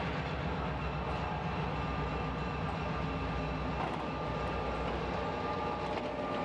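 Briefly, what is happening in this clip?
EMD GP7 diesel locomotive.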